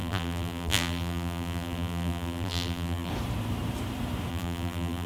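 Steady low rumble of room background noise, with a few faint short clicks and hisses.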